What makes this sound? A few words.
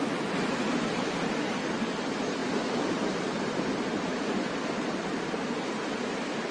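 ocean surf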